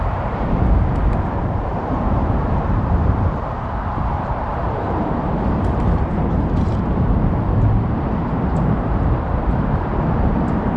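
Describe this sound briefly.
Steady city road traffic noise with a low rumble.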